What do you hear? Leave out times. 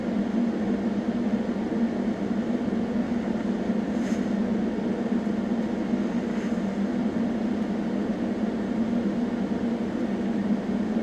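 TIG welder running with a steady hum while the arc lays a bead on cast iron with EZ Weld filler rod.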